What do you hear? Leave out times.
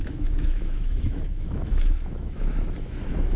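Mountain bike descending a forest trail at speed: wind rushing over the camera microphone with tyre rumble and the rattle of the bike over rough ground.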